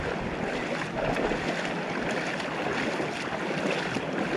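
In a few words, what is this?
water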